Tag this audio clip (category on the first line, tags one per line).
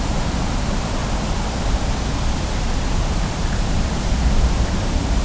Soundscapes > Nature
natural-soundscape
raspberry-pi
field-recording
data-to-sound
sound-installation
Dendrophone
artistic-intervention
modified-soundscape
nature
soundscape
weather-data
phenological-recording
alice-holt-forest